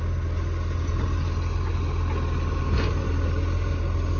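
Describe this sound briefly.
Superior Pak side-loading garbage truck's engine running close by, with scattered knocks and clanks.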